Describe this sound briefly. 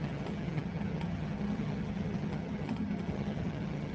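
A passenger train running along the line, heard from inside a carriage: a steady rumble of wheels on rails with many sharp clicks.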